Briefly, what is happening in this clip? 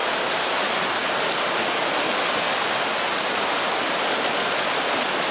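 Shallow river flowing steadily over a stony bed, a constant even rush of water.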